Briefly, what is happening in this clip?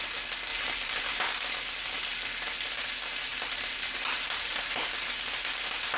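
Small pieces of food frying in oil in a small square frying pan, with a steady sizzle that grows slightly stronger over time. Sharp clicks and knocks come now and then.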